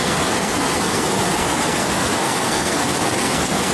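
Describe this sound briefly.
Waterfall's rushing water, a steady dense roar.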